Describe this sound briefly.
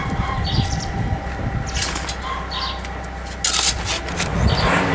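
A shovel scraping and scooping soil in a wheelbarrow.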